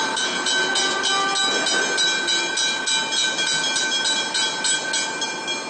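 Level crossing warning bell ringing in quick, even strokes, about three a second, while the boom gates are down for an approaching train. The strokes grow softer about five seconds in.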